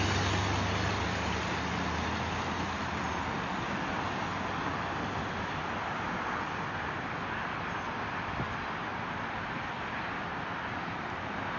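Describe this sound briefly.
1979 Dodge Li'l Red Express pickup's 360 V8 running as the truck drives slowly past through its vertical exhaust stacks.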